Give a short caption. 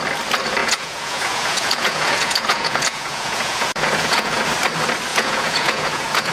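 Mechanical punch press running, stamping padlock plates out of steel strip with rapid, repeated metallic clanks over steady workshop machine noise.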